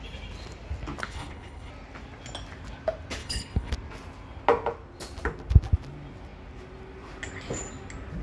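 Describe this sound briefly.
Scattered metallic clinks and knocks as a hydraulic hose and its steel fitting are handled and pushed into a hose crimping machine's die head.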